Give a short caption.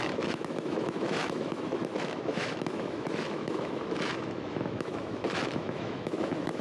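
Aerial fireworks bursting in rapid succession: a dense, continuous run of bangs and crackles.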